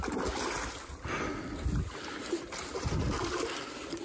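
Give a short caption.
Spinning reel being wound against a heavy hooked yellowtail, heard under wind buffeting the microphone and sloshing water, with the angler's hard, out-of-breath breathing coming in irregular surges.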